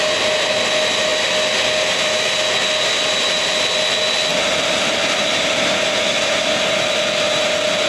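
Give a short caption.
Lockheed C-5 Galaxy's turbofan engines running on the ground as the aircraft taxis: a steady, loud jet roar with a continuous high whine on top.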